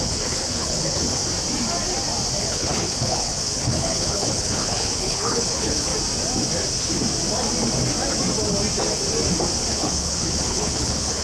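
A steady high-pitched drone of cicadas in the trees, unbroken, over the murmur of a crowd of people chatting and moving about.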